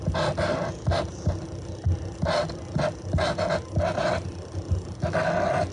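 Posca paint marker drawing short strokes on paper to outline lettering: irregular scratchy squeaks of the nib with light taps as it touches down.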